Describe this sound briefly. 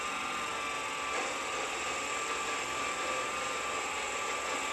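Vevor mini lathe running, its motor and spindle giving a steady whine.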